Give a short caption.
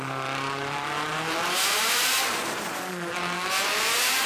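Turbocharged Honda K24 four-cylinder engine in a Nissan Silvia S15 running hard on a chassis dyno.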